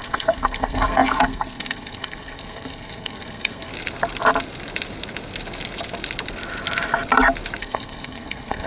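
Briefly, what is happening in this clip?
Underwater sound picked up by a dive camera: irregular clicks, knocks and scrapes as a speargun and a speared mullet are handled, over a faint watery hiss.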